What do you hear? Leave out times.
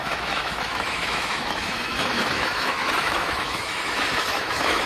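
Remote-control toy car driving over rough stone paving: a steady noisy rolling sound from its small electric motor and wheels.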